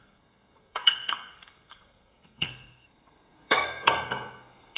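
A metal teaspoon clinking against a small glass jar while scraping out the last of the honey: a few sharp clinks with a short glassy ring, in groups about a second apart.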